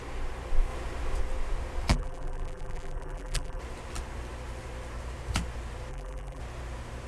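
A stack of baseball trading cards being flipped through by hand, with a few sharp clicks as cards snap against the stack. A low steady hum runs underneath.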